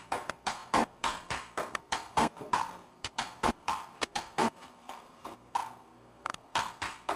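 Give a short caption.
A table-tennis rally.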